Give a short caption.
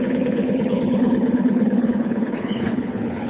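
ER9M electric multiple unit pulling away from the platform and gathering speed past the listener.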